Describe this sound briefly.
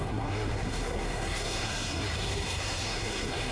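Diesel freight train running along the track, heard from the cab as a steady low rumble.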